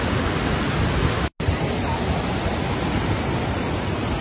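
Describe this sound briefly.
Muddy floodwater of a swollen river rushing past in a steady, dense rush of water.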